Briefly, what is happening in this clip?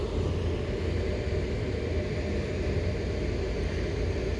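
ALe 426 'TAF' double-deck electric multiple unit running: a steady low rumble with faint steady high tones over it.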